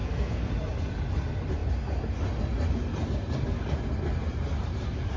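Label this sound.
freight train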